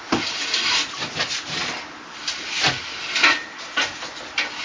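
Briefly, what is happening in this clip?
Steel Acrow prop being wound tighter by hand to jack a steel beam up: irregular metal clicks and knocks with stretches of scraping.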